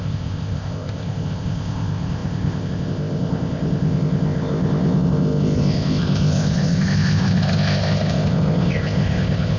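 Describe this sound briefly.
A motorbike engine running on the road.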